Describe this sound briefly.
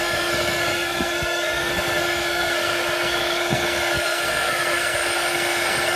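Small handheld electric blower running steadily with a motor whine and rushing air as it blows poured resin across the moulds.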